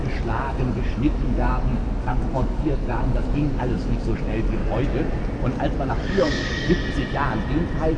cologne, dom cathedral, tourist guide
inside the cathedral - a tourist guide explaning historical details of the church
soundmap nrw - social ambiences and topographic field recordings
Deutschland, European Union, 23 April 2010